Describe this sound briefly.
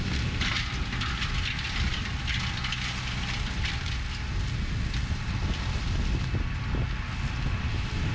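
Green Climber LV600 remote-controlled tracked flail mower running steadily: a constant engine drone with a few steady whining tones above it.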